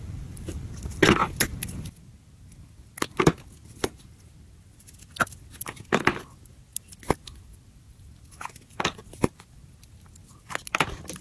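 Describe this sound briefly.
Lipstick tubes being handled on a wooden table: scattered soft clicks and taps as tubes are set down and caps are pulled off and pushed back on.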